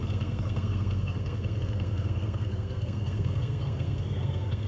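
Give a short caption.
Ford Fairlane's engine idling through its dual exhaust, a steady low rumble.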